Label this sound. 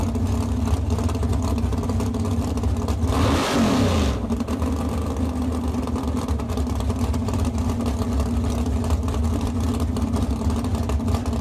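car engine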